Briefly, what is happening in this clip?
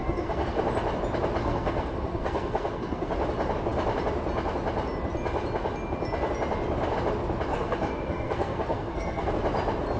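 Passenger train passing over a level crossing: a steady rumble and clatter of wheels on the rails.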